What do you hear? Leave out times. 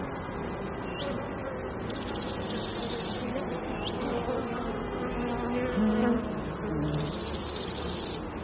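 Summer meadow insects.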